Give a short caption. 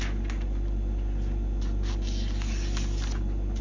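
Scissors cutting through florist's cellophane wrapping film.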